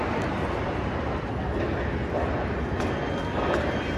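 Steady downtown city background noise: a continuous low traffic rumble, with a few faint ticks about three seconds in.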